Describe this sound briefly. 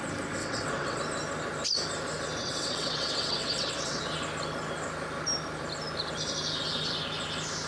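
Small garden birds chirping and singing in repeated short bouts, faint over a steady background hiss.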